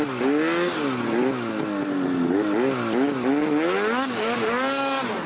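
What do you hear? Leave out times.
Arctic Cat Alpha One Hardcore 165 snowmobile's two-stroke engine running at a steady pitch.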